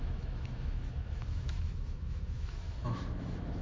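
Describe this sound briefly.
Steady low rumble of a car's engine and tyres on a snowy, slushy road, heard from inside the cabin.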